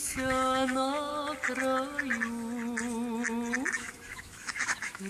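A voice singing a slow Russian lullaby in long held notes, while mallard ducks quack around it. The singing stops a little after three and a half seconds in, and the quacking grows busier toward the end.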